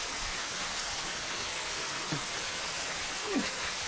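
Steady rain falling, an even hiss, with two short, faint falling vocal sounds about two and three and a half seconds in.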